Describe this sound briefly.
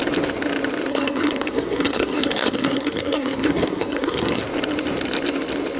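Road bicycle riding at speed: a steady whirring hum of tyres and chain drivetrain with wind noise, broken by a few sharp clicks.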